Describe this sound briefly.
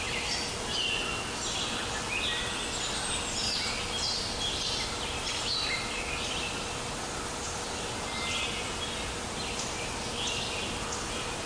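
Outdoor ambience of several birds chirping and calling in many short, scattered notes, over a faint steady hum and low background noise.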